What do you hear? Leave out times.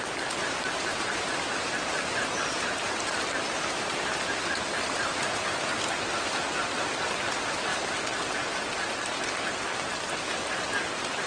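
Steady rain falling, with many scattered drops ticking.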